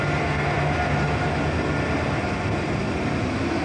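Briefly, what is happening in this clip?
Diesel-electric locomotive running, heard from inside its cab as a steady engine and machinery noise.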